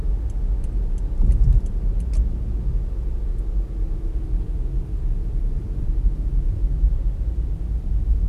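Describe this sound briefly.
Car driving at city speed, a steady low rumble of road and engine noise that swells now and then.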